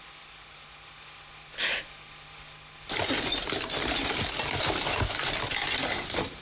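A short sniff about one and a half seconds in, then toys clattering and rattling for about three and a half seconds as a hand rummages through a box of toys.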